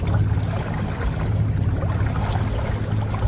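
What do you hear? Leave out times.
Small boat motor running steadily at low speed as the boat moves along, a low even hum over the wash of water.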